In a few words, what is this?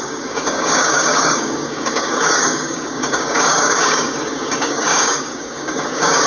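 freight train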